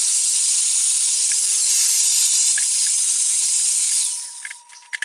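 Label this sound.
hiss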